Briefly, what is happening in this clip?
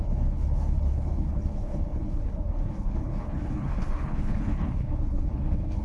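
Steady low engine and tyre rumble inside a moving vehicle on a paved road.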